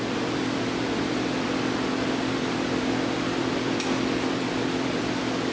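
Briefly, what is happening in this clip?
Hardinge HLV-H toolroom lathe running under power: a steady hum of the motor and spindle drive.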